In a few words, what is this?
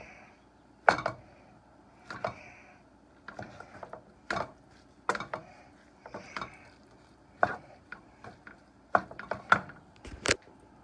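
wooden spoon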